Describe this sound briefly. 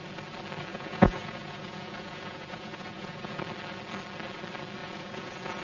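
Steady hiss and hum of an old newsreel film soundtrack.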